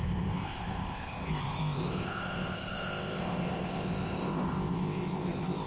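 Two mega trucks' engines revved hard and held at high revs under full load as they pull against each other, with tyres spinning on the pavement. The engine note climbs in the first second, dips briefly about one and a half seconds in, then holds steady.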